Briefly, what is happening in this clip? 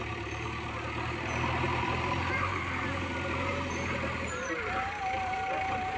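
JCB backhoe loader's diesel engine running steadily while its front loader bucket pushes soil.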